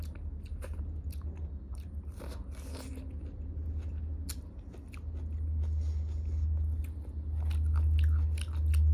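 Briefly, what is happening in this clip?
Close-miked chewing and wet mouth sounds of someone eating dal and rice by hand, with scattered small clicks and smacks. Fingers squish through the rice and lentil dal on the plate between mouthfuls.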